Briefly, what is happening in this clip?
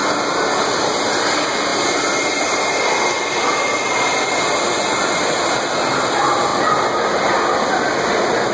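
Loud, steady din of a busy dog-show arena: a constant roar with indistinct voices mixed in, picked up loudly by a phone's microphone.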